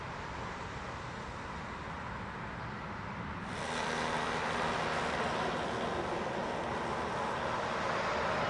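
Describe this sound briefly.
Steady outdoor road traffic noise, with no single vehicle standing out.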